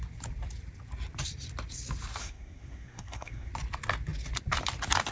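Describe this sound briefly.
Photocards in plastic sleeves and hard holders being handled and slid into the clear plastic pockets of a ring binder: irregular crinkling and rustling of plastic with light taps and clicks throughout.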